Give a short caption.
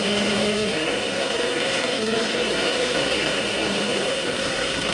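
1963 Johnson 5 1/2 hp two-cylinder two-stroke outboard running, its engine speed rising and falling as the throttle is worked.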